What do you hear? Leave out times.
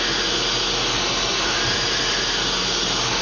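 A 1995 Haas VF-3 CNC mill's spindle drives a fluted cutter down into a deep hole in a metal block, cutting steadily. Over it runs the continuous hiss of a mist coolant spray aimed at the cut.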